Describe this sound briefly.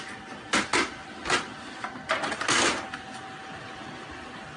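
An office printer running with a steady faint whine, under repeated quick bursts of clicking and paper rattling as a cat swats at the sheets in its output tray.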